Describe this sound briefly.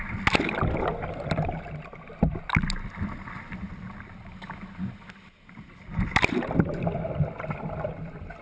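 Pool water splashing and sloshing as a kayak is capsized and rolled back upright, heard up close from the kayak's deck.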